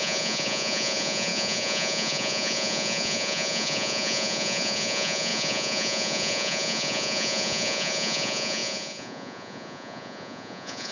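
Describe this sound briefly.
Emergency eyewash station running, its water jets spraying and splashing steadily over a person's hand.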